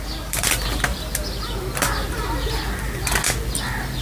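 Handling noise from a new motorcycle HT ignition coil: a few short sharp clicks and light rustling as a rubber band is slipped off its bundled plastic-sheathed leads and the wires are uncoiled.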